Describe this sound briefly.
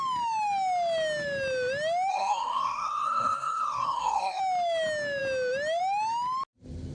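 Vehicle siren wailing.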